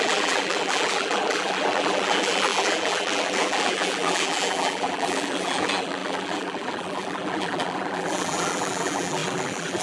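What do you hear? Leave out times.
New York City subway train pulling out of an elevated station.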